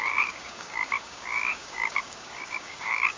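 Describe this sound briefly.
Frogs calling steadily in a chorus.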